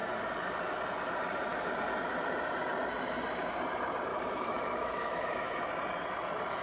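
Simulated diesel truck engine sound from a radio-controlled model Scania truck driving slowly past, steady throughout, over hall chatter. A brighter hiss joins about two and a half seconds in.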